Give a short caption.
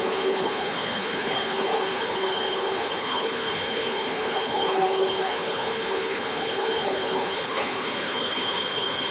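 Hoover WindTunnel Rewind upright vacuum cleaner running on a rug as it is pushed back and forth: a loud, steady rush of air with a motor whine over it, the lower hum wavering slightly with the strokes.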